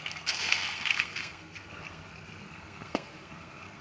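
Dry-roasted lentils, seeds and dried red chillies rustling and rattling against a stainless steel bowl as a hand stirs them, for about the first second and a half; then quieter, with one sharp click about three seconds in.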